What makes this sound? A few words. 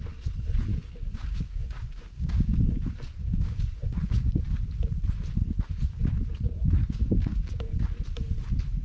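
footsteps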